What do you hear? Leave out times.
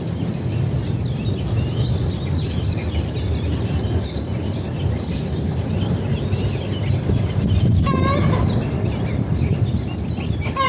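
Domestic hen giving short clucking calls now and then, about seven in all, over a faint bird chorus.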